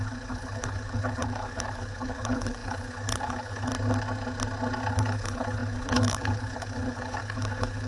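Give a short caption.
Four-wheel-drive vehicle's engine running steadily at low revs on a rough gravel track, with frequent clicks and rattles as it jolts over stones.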